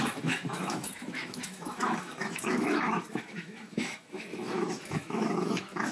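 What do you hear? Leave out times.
Dogs play-growling as they wrestle, in uneven bursts of growls that come and go throughout.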